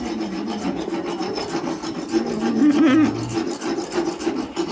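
Equine dental float filing down a horse's teeth: a continuous rasping and grinding of the tool against the teeth, louder for a moment about three seconds in.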